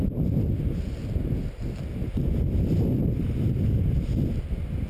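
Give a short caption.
Strong wind buffeting an action camera's microphone: a loud, steady low rumble that rises and falls in gusts, easing briefly a couple of times.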